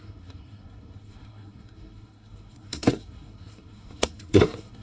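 Cardboard shoe box being handled and its lid pulled open: a few short sharp knocks and taps, the loudest about four and a half seconds in, over a steady low hum.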